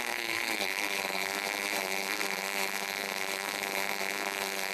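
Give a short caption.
PAW 1.5cc two-stroke model aero diesel engine running without its muffler. It runs continuously, its pitch shifting several times as the compression screw on top of the cylinder is adjusted.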